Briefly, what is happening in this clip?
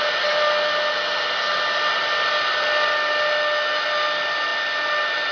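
CNC router spindle running steadily with a high whine, its bit carving a wooden workpiece held in the rotary-axis chuck.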